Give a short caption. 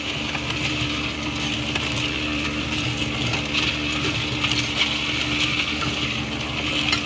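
Electric 4.2-cubic-foot cement mixer running as a parts tumbler: a steady motor hum under the constant clatter and grinding of rusty steel parts and angular media tumbling in the turning drum, scouring off the rust.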